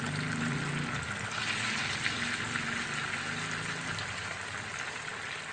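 Diced tofu dusted with cornstarch sizzling steadily in hot cooking oil in a frying pan as more cubes are dropped in, with a few light taps of a wooden spatula.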